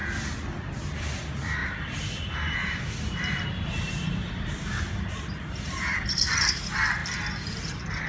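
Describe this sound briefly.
Birds giving short calls again and again at irregular intervals, with a quick run of several louder calls late on, over a steady low rumble.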